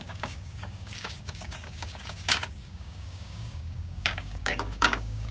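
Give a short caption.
Ratchet wrench working loose a headlight mounting bolt.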